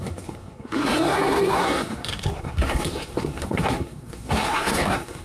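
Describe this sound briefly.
Zipper on the fabric front door of a Creality 3D-printer enclosure being pulled open.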